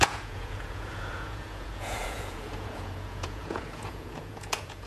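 A few sharp clicks and taps of an HP 15-a series laptop's plastic base being handled on a table, the loudest just after the start. A steady low rumble of outside noise runs underneath.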